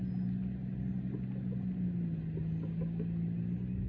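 Motorboat engine running steadily at an easy, unhurried pace, a low even hum whose pitch dips slightly about two seconds in and comes back up near the end.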